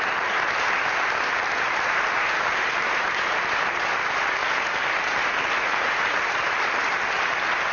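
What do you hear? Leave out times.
Theatre audience giving steady, unbroken curtain-call applause, many hands clapping at once.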